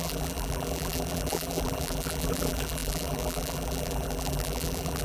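Irregular light clicks of buttons being pressed on a car's dashboard display unit, over a steady hum.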